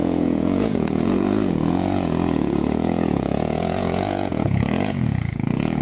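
Dirt bike engine revving loudly and unevenly, its pitch rising and falling as the throttle is worked, with a brief drop and pick-up about four and a half seconds in.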